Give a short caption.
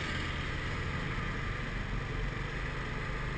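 Suzuki Burgman 400 scooter's single-cylinder engine running under steady wind noise while riding.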